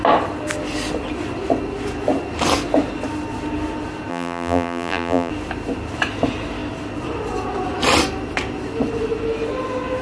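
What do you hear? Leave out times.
Wooden rolling pin rolling out puri dough on a wooden chakla board: a low rubbing sound of the pin passing over the dough, with a handful of sharp wooden knocks as the pin and board bump.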